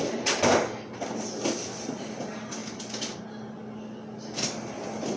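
Kitchen handling noise: knocks and bumps of things being moved and set down on a counter, with rustling between them. The loudest knock comes about half a second in and two more come near the end, over a steady low hum.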